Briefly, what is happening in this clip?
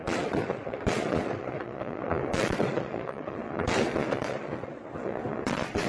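Firework battery firing a rapid volley: two early bangs.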